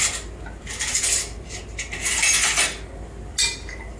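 Kitchenware being handled: several short clinks and rattles of cups, jug or utensils, the longest about halfway through and a sharp one near the end, over a low steady hum.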